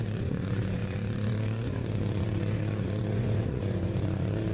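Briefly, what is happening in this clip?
Ford pickup truck's engine held at steady revs as the truck pushes through a mud bog pit.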